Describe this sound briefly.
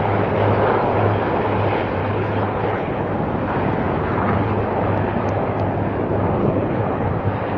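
CH-53 heavy-lift helicopter's rotors and turbines running, slowly fading as it flies off.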